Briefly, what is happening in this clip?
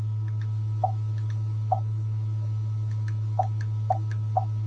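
Steady low hum of a YG300 mini LED projector running.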